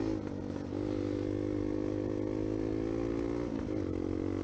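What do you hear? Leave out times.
Trail motorcycle engine running steadily under way on a dirt road. Its note briefly drops and picks up again several times.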